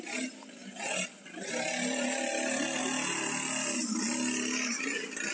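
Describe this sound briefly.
Small engine of a child's mini dirt bike running while ridden.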